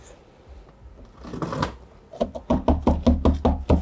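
A quick run of light knocks and taps, about eight a second, starting about two and a half seconds in, from hands handling a large subwoofer driver on its wooden cabinet.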